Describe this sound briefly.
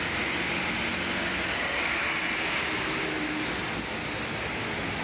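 Road traffic of motorcycles and cars passing on rain-soaked asphalt.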